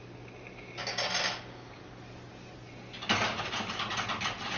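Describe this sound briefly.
Rapid mechanical clicking and rattling in several bursts, over a steady low hum.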